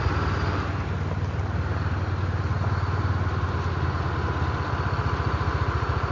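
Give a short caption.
Vehicles driving slowly along a gravel road.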